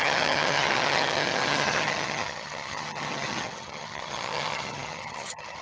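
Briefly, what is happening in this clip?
Freightliner Class 66 diesel-electric locomotive passing at speed, its EMD two-stroke V12 engine running loud.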